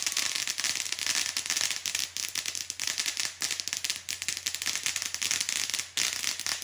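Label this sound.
firework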